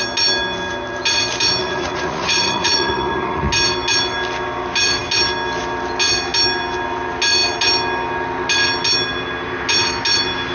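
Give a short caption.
Classic electric bell of an AŽD 71 level-crossing warning signal ringing in rapid, evenly repeated strokes while the crossing's red lights flash to warn of an approaching train. A few steady humming tones sound beneath it.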